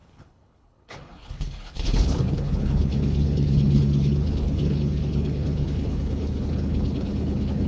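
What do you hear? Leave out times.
A 1983 Chevy K10's 350 small-block V8 starting cold: a few knocks.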